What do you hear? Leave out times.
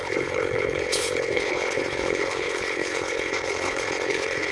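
Jeep-mounted onboard air compressor running steadily, pumping air through a coiled hose to inflate a tyre.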